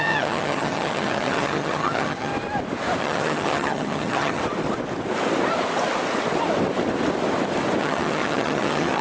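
Surf breaking and washing through the shallows, with wind buffeting the microphone. A woman's voice calls out briefly at the start and again about two seconds in.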